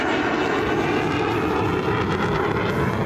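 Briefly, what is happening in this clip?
F-16 fighter jet flying past.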